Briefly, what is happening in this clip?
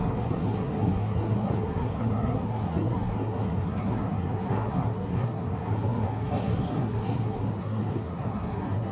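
A Kawasaki Heavy Industries C151 metro train (GTO-VVVF variant), heard from inside the carriage while it runs underground: a steady rumble and hiss of wheels and running gear.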